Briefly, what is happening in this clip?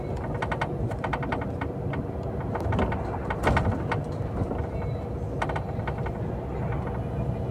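Vehicle engine running steadily while driving, with frequent short rattles and clicks over the drone.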